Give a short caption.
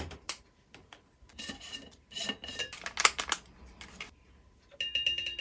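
Kitchen handling sounds on a stainless steel counter: knocks, clinks and rubbing as a milk carton and a metal tumbler are moved about.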